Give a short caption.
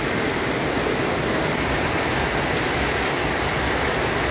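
Heavy rain with hail pouring down in a hailstorm: a dense, steady hiss with a few faint scattered ticks.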